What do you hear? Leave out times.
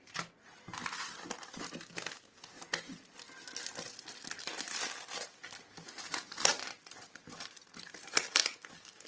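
Plastic wrapping and packing tape being handled and torn off a parcel by hand: irregular crinkling and tearing crackles.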